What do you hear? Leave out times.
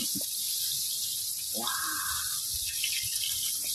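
Hot oil sizzling steadily with battered duck pieces deep-frying in it: a constant high hiss.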